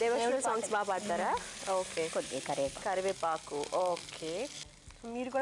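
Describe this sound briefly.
Food frying in oil in a pan on a gas stove, a steady sizzle while it is stirred with a spatula.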